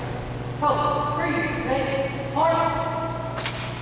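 A voice calling out two long, drawn-out drill commands to a Navy color guard, the second stepping up in pitch, followed by a sharp click near the end.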